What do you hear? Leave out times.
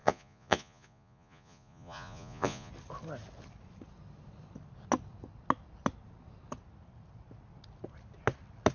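A hatchet chopping into a resin-soaked fatwood knot in a rotted pine trunk.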